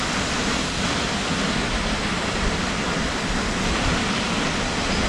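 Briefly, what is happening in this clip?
Wind buffeting the microphone, with a steady rushing hiss underneath.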